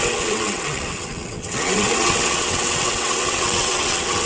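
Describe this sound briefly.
Electric mixer grinder (mixie) grinding Marie biscuits with milk and sugar.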